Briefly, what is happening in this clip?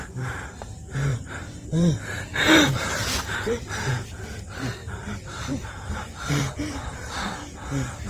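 A person gasping and breathing hard.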